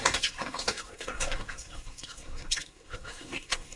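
A person chewing a mini hamburger up close: an irregular run of small mouth clicks and smacks.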